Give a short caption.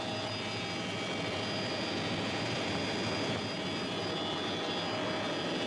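Helicopter in flight, heard from inside the cabin: steady engine and rotor noise with several constant whining tones.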